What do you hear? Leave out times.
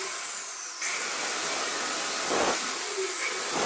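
Angle grinder with a cutting disc grinding into a granite countertop along the edge of a sink cutout. The grinder cuts in and out.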